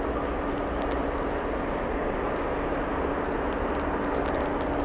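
Steady jet aircraft noise at an airport: an even rush with a low steady hum held throughout.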